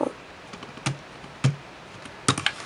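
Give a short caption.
About seven faint, sharp plastic taps and clicks at irregular spacing, from hands handling a Speed Stacks stackmat timer.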